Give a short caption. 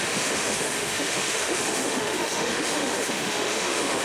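Freight train's tank cars and covered hoppers rolling past at close range: a steady rumble and rattle of steel wheels on the rails.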